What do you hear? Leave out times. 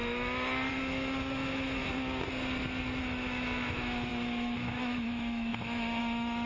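Kawasaki Z1000's inline-four engine heard from on board at track pace.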